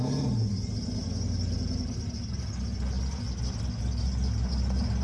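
LS1 V8 engine of a box-body Chevrolet Caprice running at low speed as the car rolls slowly forward, with a short rev that rises and falls just after the start.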